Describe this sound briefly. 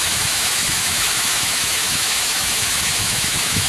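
Waterfall spilling down an andesite cliff, heard from just behind the falling water: a steady, even hiss of drops and thin streams splashing onto rock and into the pool. Now and then there is a brief low thump.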